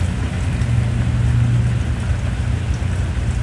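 Steady rain falling, with scattered drops ticking, over a steady low rumble.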